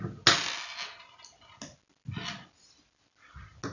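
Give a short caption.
Plastic K'nex rods and connectors clicking and snapping together in the hands, a series of sharp separate clicks and knocks with short pauses between.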